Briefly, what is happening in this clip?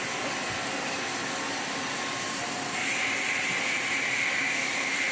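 Matsuura MC-1000 vertical machining center running its warm-up program.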